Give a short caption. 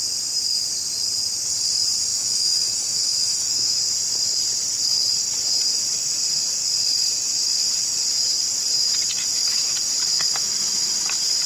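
Evening insect chorus in woodland, a steady high-pitched chirring with a fast even pulse.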